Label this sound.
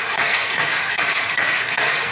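power hammer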